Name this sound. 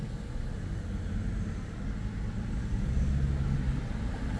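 car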